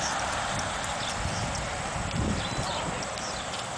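Horse galloping on soft arena dirt: dull, irregular hoofbeats under a steady background hiss.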